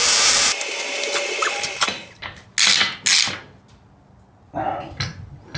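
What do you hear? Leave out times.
MIG welding with an ARCCAPTAIN MIG205 Pro.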